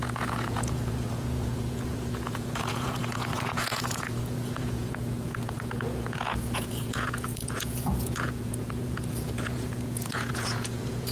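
Box turtle biting and crunching raw carrot and apple pieces with its beak: scattered small crunches and clicks, the loudest about four and ten and a half seconds in, over a steady low hum.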